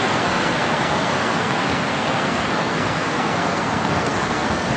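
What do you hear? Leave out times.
Steady rushing of a fast mountain river running over rocks.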